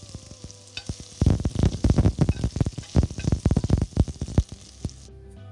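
Hot oil sizzling in a pan as mustard seeds and split dals fry for a tempering, with dense sharp crackles and pops. It gets louder about a second in and cuts off abruptly about five seconds in.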